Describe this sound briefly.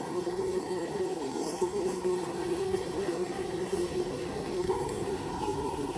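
Radio-controlled scale Kobelco excavator's hydraulic pump running with a steady, even whine as the boom and bucket dig into brush.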